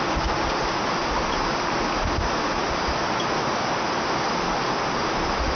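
Steady outdoor ambience: an even hiss with a faint, continuous high insect trill, likely crickets.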